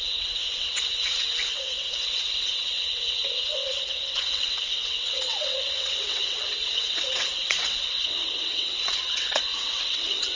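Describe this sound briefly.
A steady, high insect chorus in tropical forest.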